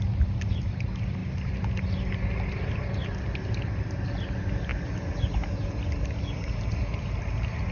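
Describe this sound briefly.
Small fountain in a stone birdbath bubbling and trickling steadily, full of fine splashes, over a low steady hum.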